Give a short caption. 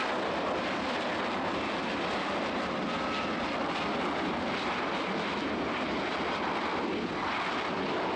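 A jump jet's engine running at high power in a hover: a loud, steady rushing jet noise that holds an even level throughout.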